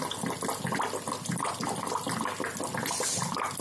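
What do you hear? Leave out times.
Aquarium bubbler gurgling in the tank water: a continuous, rapid, irregular bubbling.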